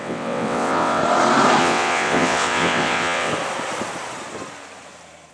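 Chevrolet Corvette C7 Stingray's 6.2-litre V8 driving past. The exhaust note swells as the car approaches, peaks about one and a half seconds in, then fades away.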